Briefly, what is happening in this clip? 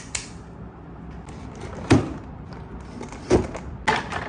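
Hard plastic toy pieces being handled: irregular clicks, taps and clatter.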